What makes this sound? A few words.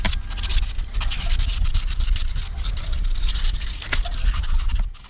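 sandpaper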